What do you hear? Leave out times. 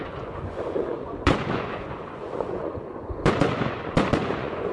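Evolution Fireworks 'Orion' firework barrage cake firing.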